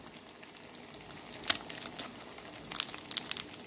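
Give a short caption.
Eggs cooking in a tomato-paste and olive-oil sauce in a frying pan: a steady bubbling sizzle with crackles throughout.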